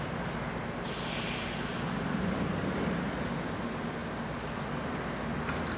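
Scania 164L 580's V8 diesel engine running as the truck pulls away, with a brief hiss of air about half a second in. The sound cuts off abruptly near the end.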